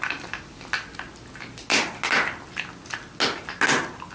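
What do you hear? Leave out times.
A dog chewing and crunching dental chew sticks.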